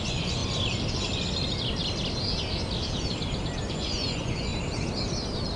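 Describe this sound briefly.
A chorus of many small songbirds singing and calling at once: dense overlapping chirps and trills with no pause, over a low steady background hiss.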